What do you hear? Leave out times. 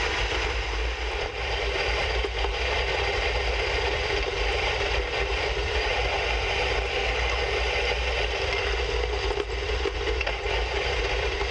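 Skimmer iceboat's runners scraping and hissing steadily over snow-covered pond ice as it sails, with wind buffeting the microphone.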